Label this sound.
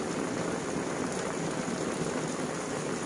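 rain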